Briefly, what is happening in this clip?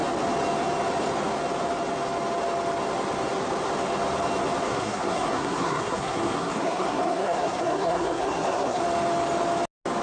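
Copper rod continuous rolling mill running: steady industrial machine noise with a constant whine from the roll stand drives.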